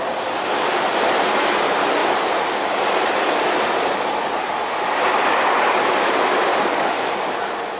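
Electric commuter train running past close by: a steady rush of wheel and rail noise that swells about five seconds in, then fades near the end as the last cars go by.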